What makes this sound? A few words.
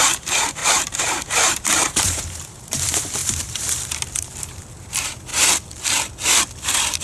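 hand saw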